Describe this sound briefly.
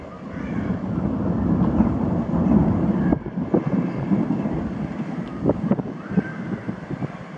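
Rolling thunder.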